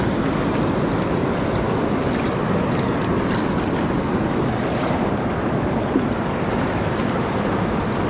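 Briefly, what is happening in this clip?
Steady rushing of a fast river running over rapids: an even, unbroken wash of water noise.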